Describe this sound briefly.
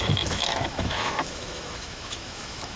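Small plastic clicks and rattles from handling a car's trunk light housing.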